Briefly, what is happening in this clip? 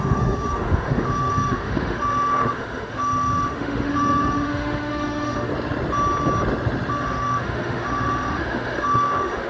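A Moffett truck-mounted forklift's engine runs steadily as it drives.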